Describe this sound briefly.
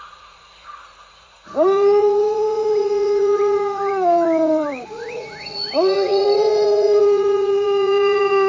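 Wolves howling.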